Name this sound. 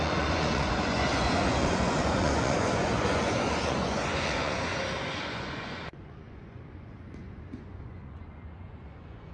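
airplane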